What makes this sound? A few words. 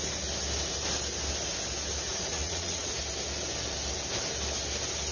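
paint spray gun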